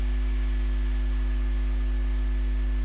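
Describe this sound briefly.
Steady electrical mains hum: a low buzz with several steady tones above it, and no speech.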